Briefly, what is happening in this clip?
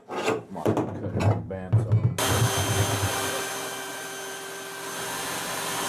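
A few quick scraping strokes of a hand tool on steel plate with some knocks.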